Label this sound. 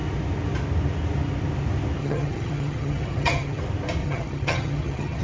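frying pan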